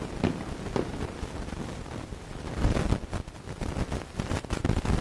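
Fireworks display: aerial shells and comets going off with repeated sharp bangs, turning into a rapid, dense run of bangs from about two and a half seconds in.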